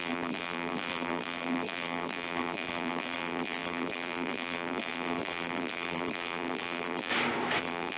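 Automatic barbed wire making machine (Accurate AWD047) running, with a steady, regular clacking of about two strokes a second over a low motor hum.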